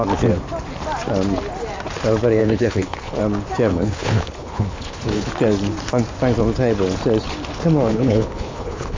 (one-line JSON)
{"title": "Walk Three: Friends of Efford Valley", "date": "2010-10-04 16:08:00", "latitude": "50.39", "longitude": "-4.10", "altitude": "69", "timezone": "Europe/Berlin"}